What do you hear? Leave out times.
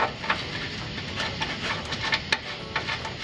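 Irregular metal clinks and knocks of hand tools and fasteners as a skid plate is refitted under a truck.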